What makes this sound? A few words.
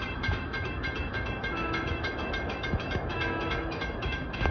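crossing bell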